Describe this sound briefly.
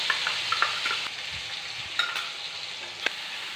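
Onion paste sizzling in hot oil in a metal pan. The sizzle is loudest as the paste goes in and fades gradually, with a few light clicks as it is stirred.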